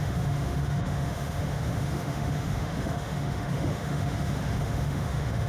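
Car ferry's engines and propellers running steadily underway: an even low rumble with a faint steady whine above it.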